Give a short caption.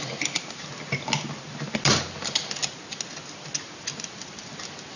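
Light metallic clicks and clinks of gears and shafts being handled and set into an early Harley-Davidson Shovelhead four-speed gearbox case during reassembly.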